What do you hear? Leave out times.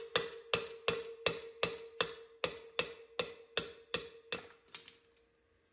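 Hammer striking a steel punch to drive the governor gear out of a Tillotson 212 engine's aluminium block.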